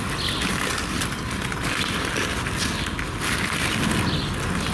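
Aluminium foil crinkling, with scattered small crackles and clicks as gloved hands pull it open and burnt crust crumbles off the roast.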